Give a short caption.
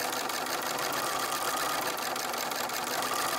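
Bernina 590 sewing machine running fast and steadily, free-motion stitching metallic thread through fabric under a spring darning foot.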